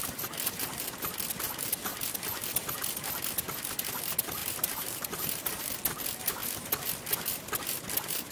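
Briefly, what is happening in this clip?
Vintage Japanese stationary kerosene engines running, a NODA single-cylinder engine in front, making a fast, uneven clatter of clicks and knocks.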